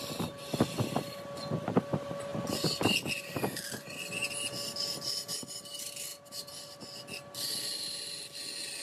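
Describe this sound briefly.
Wood lathe running with a steady motor whine while a tool or abrasive hisses and scrapes against the spinning wood.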